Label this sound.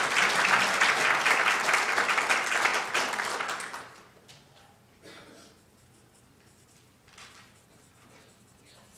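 audience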